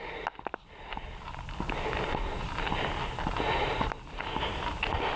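Mountain bike ridden up a loose, dusty dirt track: a steady crunch and hiss of tyres on gravel with rattling clicks and several sharp knocks from the bike over rough ground.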